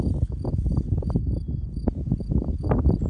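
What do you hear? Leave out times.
Gusty wind buffeting the microphone.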